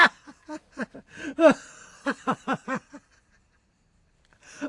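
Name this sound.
laughter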